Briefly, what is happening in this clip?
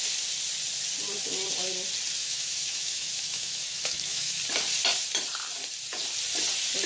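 Minced beef, red onion, garlic and chili sizzling in oil in a stainless steel frying pan, with a metal spoon scraping and clicking against the pan as it is stirred.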